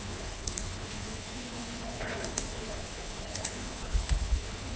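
Computer mouse clicking several times, some clicks in quick pairs, over a steady low hum. A few dull low thumps come near the end.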